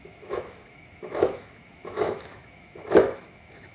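Kitchen knife cutting a peeled onion on a cutting board: four separate cuts, each ending in a knock of the blade on the board, a little under a second apart.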